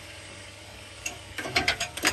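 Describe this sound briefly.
Clicks and knocks of handling at a benchtop bandsaw.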